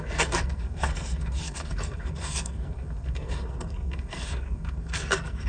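Cardstock rubbing and scraping under the fingers as glued tabs of a paper mailbox are pressed and lined up, in a scatter of brief, light scrapes over a faint low hum.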